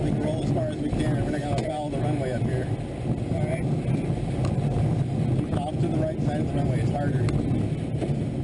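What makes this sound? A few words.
glider landing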